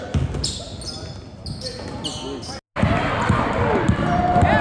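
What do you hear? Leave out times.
Basketball game sound in a large gym: a ball being dribbled on a hardwood floor, with sneakers squeaking and voices of players and crowd.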